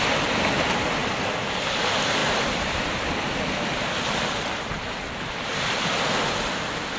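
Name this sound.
lake waves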